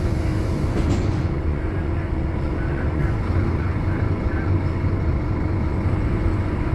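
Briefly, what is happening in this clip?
Scania DC09 five-cylinder diesel of a city bus running steadily, heard from inside the bus, with a low hum and a steady whine.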